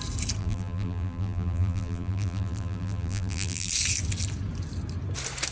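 Syrup-soaked jalebi squeezed and crushed between fingers: sticky, wet squishing and crunching, loudest about three and a half seconds in, over a steady low hum.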